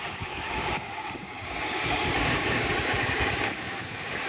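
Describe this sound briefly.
Honda Hornet 600 inline-four motorcycle engine running close to the microphone.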